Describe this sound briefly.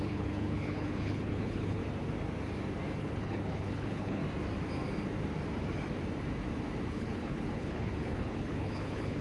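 Train of stainless-steel passenger carriages rolling slowly along the track: a steady low rumble with a constant hum.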